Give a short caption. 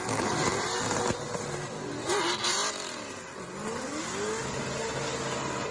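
Drift car engines revving hard as two cars slide in tandem on a wet track.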